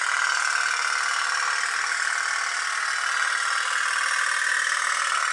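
Tin pop-pop boat running: its candle-heated steam boiler making a steady putt-putt popping.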